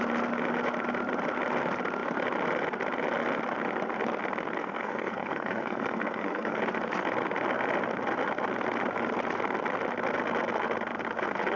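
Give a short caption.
Yamaha Fazer YS250's single-cylinder engine running steadily as the motorcycle rides along, heard from the handlebars.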